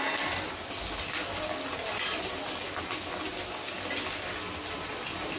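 Oil sizzling steadily in an iron kadhai as potato-semolina balls deep-fry, with a wire-mesh skimmer clinking and scraping against the pan as the balls are turned. A louder rush of sizzle comes near the start and fades within about half a second.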